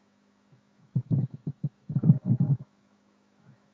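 A steady low electrical hum on the recording line, with a run of muffled low rumbling bumps for about a second and a half in the middle.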